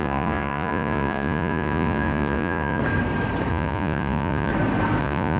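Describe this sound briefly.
Distant engine noise: a steady low rumble with a faint high whine that slowly falls in pitch.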